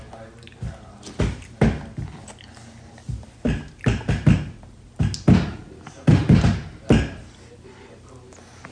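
A toddler eating cake with a spoon: a run of short, irregular taps and mouth sounds, some in quick pairs and triplets.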